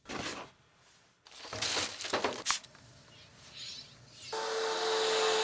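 A Panasonic upright vacuum cleaner running on carpet with a steady whine for about two seconds near the end, then stopping abruptly. Before it come short rustles and knocks of clothes and newspapers being gathered up.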